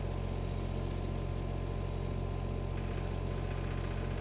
Sound from portable generator used to power lights for REAL WC soccer field.